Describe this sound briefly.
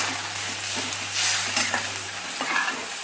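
A spatula stirring a watery tomato curry gravy in a pan, swishing and scraping through the liquid as it sizzles over the heat.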